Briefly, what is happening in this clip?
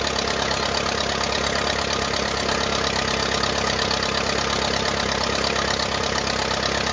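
1959 Case 311B tractor's four-cylinder gasoline engine running steadily, now firing after its distributor points were cleaned.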